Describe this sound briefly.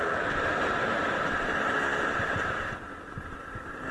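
Dirt bike engine on a gravel trail, revving up and falling back through the gears.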